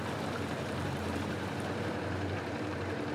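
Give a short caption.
Twin Yamaha 115 hp four-stroke outboard motors running steadily under way, with water rushing and hissing past the hull.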